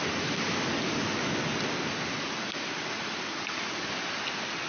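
Steady hiss of beach ambience, surf and air, with a couple of faint short clicks about two and a half and three and a half seconds in.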